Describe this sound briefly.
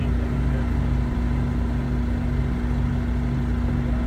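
Car engine idling, a steady low hum heard from inside the stopped car's cabin.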